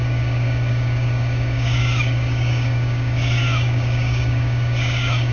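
Hobby servo motor moving three times, each a short whir of about half a second with a falling pitch, about one and a half seconds apart, over a steady electrical hum. Set to an 80° angle, the servo arm does not quite press the 3D printer's touchscreen.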